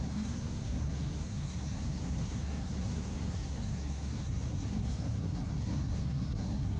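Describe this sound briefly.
Steady low rumble and hiss of a vehicle driving on a wet highway in heavy rain, heard from inside the cabin: road and tyre noise mixed with the rush of rain and spray.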